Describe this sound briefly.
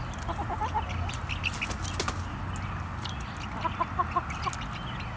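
Hens clucking in short rising-and-falling calls that come in clusters.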